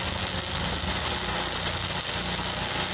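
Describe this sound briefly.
Continuous flux-cored arc welding with 1/16-inch XLR-8 self-shielded wire at about 25.5 volts: a steady hiss and crackle of the arc as a horizontal bead is run.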